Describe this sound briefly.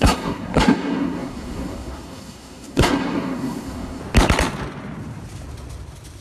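Consumer fireworks cake firing aerial shells.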